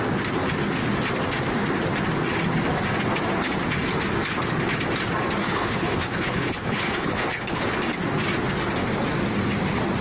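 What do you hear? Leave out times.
Tooth roller log debarker running with logs tumbling and knocking against its toothed rollers and each other as the bark is stripped off: a dense, continuous clatter of many small knocks over a steady hum.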